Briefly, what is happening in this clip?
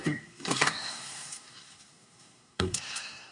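Irregular clanks, knocks and rubbing of metal stove parts as an empty one-pound propane cylinder is changed on a camp stove's regulator.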